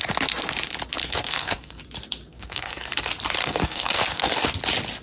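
A trading-card pack's wrapper crinkling and tearing as it is ripped open and the cards are pulled out. The sound comes in two crackly spells, with a short lull near the middle.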